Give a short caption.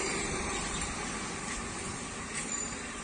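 A road vehicle passing.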